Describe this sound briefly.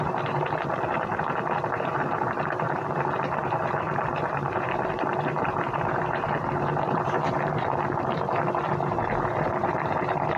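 Soy sauce and calamansi braising liquid boiling in a pan of pork chops, pork liver and onion rings: a steady, dense crackle of small popping bubbles.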